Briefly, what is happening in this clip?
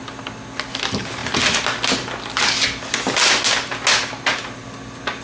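A large sheet of drawing paper rustling and crackling as it is handled, in irregular bursts several times, with a faint steady low hum underneath.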